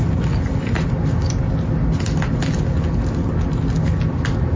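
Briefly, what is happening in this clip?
Fingers crumbling pieces of dyed, dried powder blocks: soft crunching with scattered sharp little cracks as chunks break, over a steady low hum.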